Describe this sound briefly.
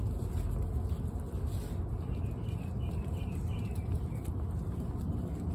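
Guinea pigs crunching and chewing dry pellets from steel bowls: a steady patter of small crunches and clicks.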